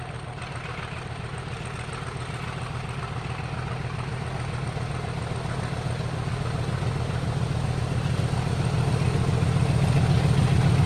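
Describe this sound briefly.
A Class 50 diesel locomotive's English Electric 16-cylinder engine running, growing steadily louder as it approaches.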